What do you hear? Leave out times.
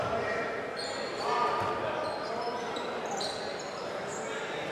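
Basketball game sound in a large gym: a basketball being dribbled, sneakers squeaking on the hardwood court with short high squeaks scattered through, and voices of players and spectators calling out, all with hall echo.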